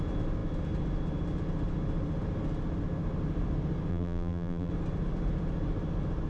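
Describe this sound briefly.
Tanker truck driving, heard from inside the cab: steady engine and road noise with an even low hum.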